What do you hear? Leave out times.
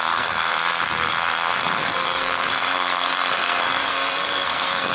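Electric ducted fan of a radio-controlled jet, a JF 110 fan unit driven by an 840kv HET motor, whining steadily with a rushing hiss as the jet flies.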